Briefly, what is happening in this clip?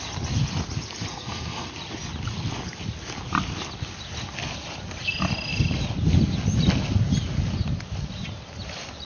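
A boar grunting intermittently while being driven across grass.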